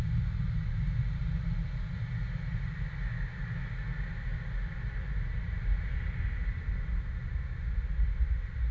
Utena, Lithuania, metallic fence
there's street repair works and metallic fences everywhere. contact microphones recording
30 June, 18:05